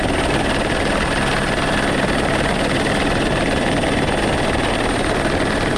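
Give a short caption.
Helicopter in flight, heard from inside its cabin with the side open: steady rotor and turbine noise with a thin high whine on top.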